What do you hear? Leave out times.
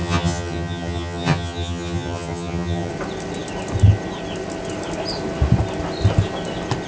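A kitten at play with a plastic ball-track tower toy and a feather wand on carpet: scattered knocks, thumps and rattles from the toy and the kitten's paws. Bird calls chatter in the background over a faint steady hum.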